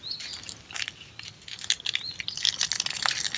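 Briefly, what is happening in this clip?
An egg frying in a small metal pan on a can stove, sizzling with many small pops.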